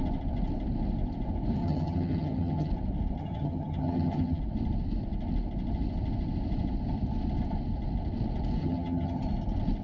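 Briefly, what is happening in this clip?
TEM2 diesel shunting locomotive running, its six-cylinder diesel engine and wheels making a loud, steady low rumble.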